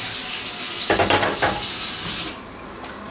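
Kitchen tap running water into a frying pan of chopped onions, shut off about two and a half seconds in.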